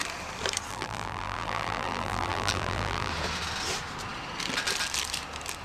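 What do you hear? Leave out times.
Cardboard shipping box being handled and opened: a string of clicks, scrapes and rustles as the flaps are worked open.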